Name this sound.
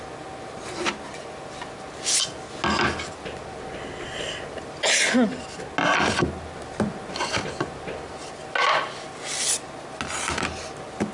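wooden board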